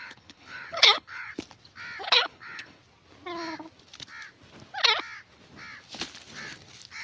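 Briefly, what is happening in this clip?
Grey francolin calling.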